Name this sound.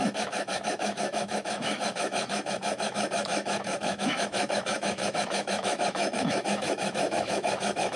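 hacksaw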